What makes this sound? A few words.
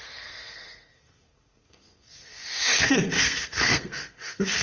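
human breathing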